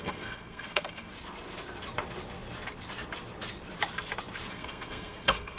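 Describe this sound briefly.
Black plastic air filter housing being handled and fitted against a Volvo Penta D2-40F diesel's air intake: scattered light clicks and taps.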